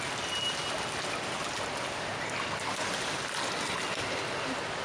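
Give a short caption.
Water splashing and sloshing as monkeys thrash and play in shallow muddy water, with scattered sharp splashes over a steady wash of water noise.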